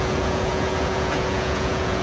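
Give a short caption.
Rebar rolling mill machinery running.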